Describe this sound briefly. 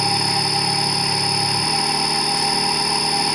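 Three-phase induction motor driven by a homemade STM8/IRAMS frequency inverter, running up toward rated speed with a steady high-pitched whine and a low electrical hum. The hum changes pitch in steps a few times.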